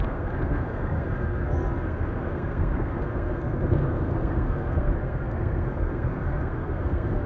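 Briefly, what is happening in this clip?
Steady road and tyre noise of a car cruising at highway speed, heard from inside the cabin.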